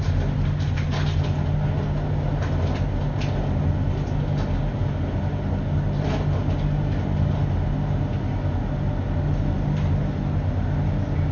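A steady low mechanical hum, with a few faint pops and crackles from the sandwich frying in the pan.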